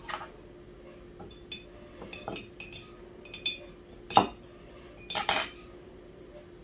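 Metal kitchen utensil clinking against glass and dishes: a scattered series of light clinks, with a louder knock about four seconds in and a short clatter about a second after it.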